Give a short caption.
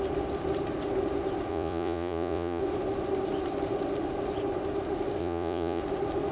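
Steady mechanical hum: an unchanging drone with a constant low tone and a fainter overtone above it.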